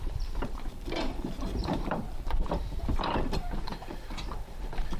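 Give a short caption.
Footsteps on wooden dock planks.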